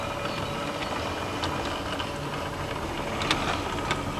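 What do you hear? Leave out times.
OO gauge model of the Ivatt 2-6-0 steam locomotive running along Hornby Dublo tinplate track. Its small electric motor, refitted with a five-pole armature, hums steadily, and the wheels click sharply over rail joints and points a few times.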